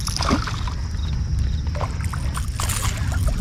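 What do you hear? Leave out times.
Outdoor water-side background: a steady low rumble of wind and water sloshing, with a few faint clicks and taps scattered through it.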